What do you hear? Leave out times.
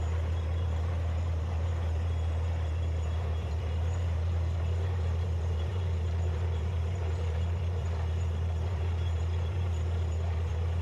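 Truck-mounted borewell drilling rig running steadily as it drills: a constant deep engine drone with a dense, even noise over it.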